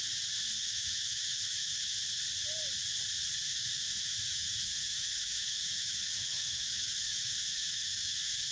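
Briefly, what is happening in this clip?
Steady, high-pitched insect chorus that drones on without a break.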